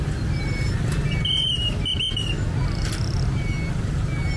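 Roadside market ambience with a steady low rumble of traffic and faint voices, and two short high whistle-like tones in quick succession about one and a half seconds in.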